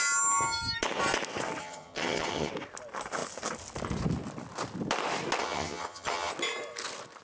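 Handgun shots fired in short strings at irregular intervals, with a pause in the middle while the shooter moves. Right after the first shot a metallic ringing sounds for under a second.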